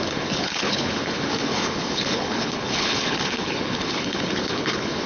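Mango leaves rustling and crackling as a hand brushes through the foliage, with one louder rustle about half a second in.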